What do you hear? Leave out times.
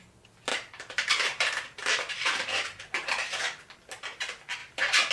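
Latex 260 twisting balloon being handled as its ends are knotted together, the rubber rubbing and squeaking against the fingers in quick, irregular scrapes.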